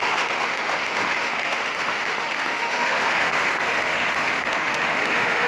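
A large audience applauding in a concert hall: steady, dense clapping that grows a little louder about halfway through.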